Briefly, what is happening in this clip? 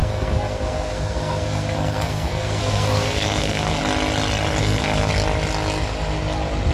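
A steady low mechanical hum, a stack of even tones like an engine or motor running, goes on throughout.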